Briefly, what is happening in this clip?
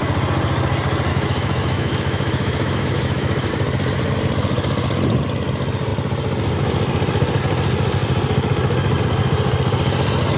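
Single-cylinder diesel engine of a two-wheel power tiller running steadily under load as its cage wheels churn through a flooded rice paddy.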